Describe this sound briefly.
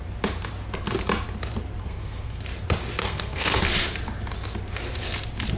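Kerdi-Line metal drain grate being pushed and shifted in its channel between floor tiles: scattered light clicks and knocks of metal on metal and tile.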